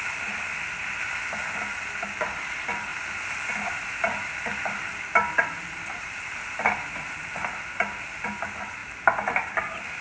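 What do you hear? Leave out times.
Chopped onions sizzling in hot oil in a stainless steel kadai while a perforated metal spatula stirs them, scraping and clicking against the pan.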